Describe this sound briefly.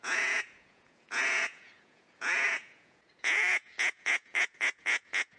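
Duck call with a Mylar reed, 3D-printed, being blown in a sequence of quacks. It gives three spaced quacks.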